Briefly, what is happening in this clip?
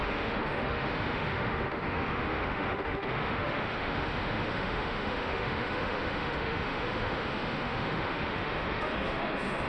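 FPV drone's electric motors and propellers in flight, heard from its onboard camera: a loud, steady noise with a motor whine that wavers in pitch as the throttle changes.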